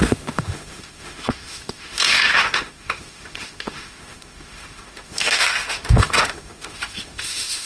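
Rustling and knocking handling noise: two longer rustles, one a couple of seconds in and one past the middle, with a few sharp clicks and a low thump between them.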